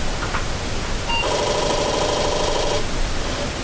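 Apple IIe rebooting: a short beep about a second in, then a buzzing rattle for about a second and a half, typical of the Disk II floppy drive's head recalibrating against its stop as it starts to boot the disk.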